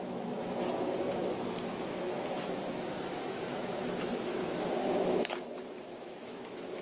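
Black tape being pulled off its roll and wound tightly around a cable end in a steady rasp that slowly grows louder, then a sharp snap about five and a half seconds in, after which it goes quieter.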